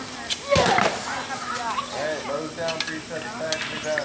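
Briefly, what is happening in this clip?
Sharp snaps from youth bows being shot.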